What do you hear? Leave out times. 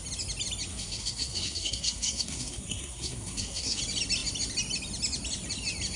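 A flock of black-bellied whistling ducks calling: many high whistled calls overlapping almost without pause, over a low steady rumble.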